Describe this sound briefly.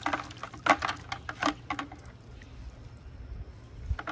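A wet cast net being gathered and loaded by hand: the lead weights along its edge click and rattle in several short clusters, and water patters from the mesh.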